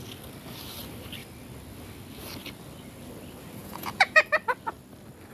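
Rose-ringed parakeet giving a quick run of about six harsh calls, one after another, about four seconds in.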